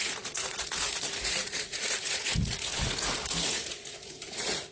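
Plastic packaging from a diamond painting kit crinkling as it is handled, with two soft thumps a little past the middle. The crinkling dies down near the end.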